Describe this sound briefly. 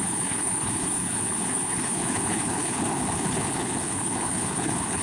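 Crawler rice combine harvester running while cutting and threshing rice: a steady engine and machinery drone.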